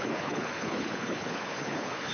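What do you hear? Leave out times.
Freight gondola cars rolling slowly past: a steady rumble of steel wheels on rail.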